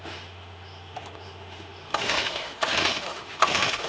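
Petrol brush cutter being pull-started: three pulls of the recoil starter cord, each about half a second, and the engine does not catch. The owner puts the hard starting down to fuel clogged in the lines after long disuse.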